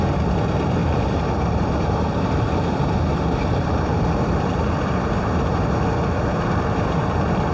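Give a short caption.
Steady engine and road rumble inside a moving car's cabin.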